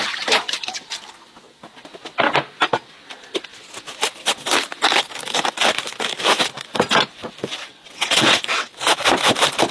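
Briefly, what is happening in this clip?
Hand-harvesting and kitchen prep sounds: leaves rustling and scattered sharp snaps and knocks as bell peppers are picked and handled.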